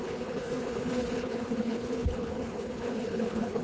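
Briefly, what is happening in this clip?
Many honeybees buzzing at a hive entrance as they take off and land, a steady low hum, typical of young bees making orientation flights. A few short low bumps break into the hum.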